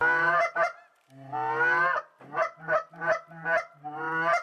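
Hand-blown goose call sounding loud and close: long honks and a run of short clucks about three a second, ending in another honk. It is calling to a lone goose flying over.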